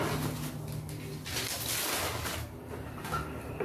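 Paper shopping bag rustling as a cardboard gift box is lifted out of it, in a few short rustles.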